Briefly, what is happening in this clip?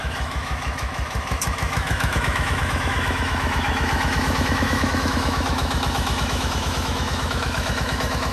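Diesel engine of a homemade three-wheeled công nông dump truck, the '36' engine, chugging with rapid, even firing pulses as it hauls a full load of soil.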